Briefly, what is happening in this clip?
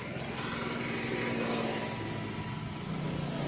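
Passing road traffic.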